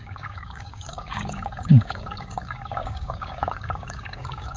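Muddy water dripping and sloshing in a woven bamboo basket, with many small irregular drips and splashes. A short vocal sound comes about one and a half seconds in.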